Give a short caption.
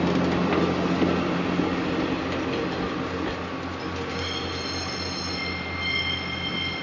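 Diesel passenger railcar running along the line.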